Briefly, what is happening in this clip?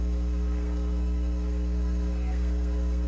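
Steady low electrical mains hum with a row of higher overtones, running unchanged through a pause in the speech.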